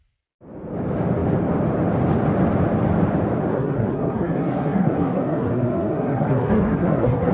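Steady wind rushing, fading in after a short silence near the start.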